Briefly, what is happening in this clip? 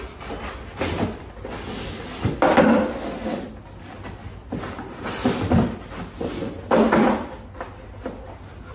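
Cardboard boxes being lifted out of a shipping box and set down on a table: irregular knocks, scrapes and rustling of cardboard.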